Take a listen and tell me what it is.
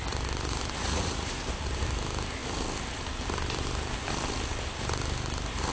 Sound effects > Animals
Subject : Pearl and Perran cats, mother and daughter, having their typical argument after snuggling. Probably Pearl cleaning Perran a bit too aggressively and Perran's retaliation escalating the situation until Pearl chases her... Date YMD : 2025 November 26 around 11h30 Location : Albi 81000 Tarn Occitanie France. Hardware : Dji Mic 3 as mic and recorder. Weather : Processing : Trimmed and normalised in Audacity. L= mic close to the cats. It gets bumped to there's a clip which I copy/pasted an attinuated unclipped version after. R = Mic on a drying rack 1.5m away ish. Notes : I was in the room, my desk is 1.5m away, so human noises may apply.